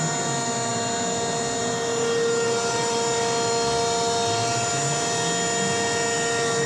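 CNC router spindle running with its cutter milling a pattern into an MDF panel, with the dust extraction drawing air through the hose at the spindle shroud: a loud, steady whine of several held tones over a dense rushing noise.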